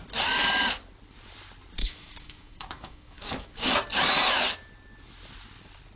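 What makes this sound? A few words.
power driver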